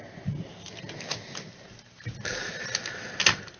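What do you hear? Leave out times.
Football trading cards being handled: faint scattered clicks and rustling as cards slide over one another.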